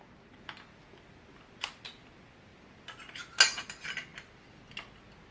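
Small metallic clicks and clinks of a saw blade being seated and repositioned on the toothed accessory mount of a Parkside Performance oscillating multi-tool, the tool switched off. A few single clicks, then a quick cluster of clinks about three and a half seconds in, the loudest of them there.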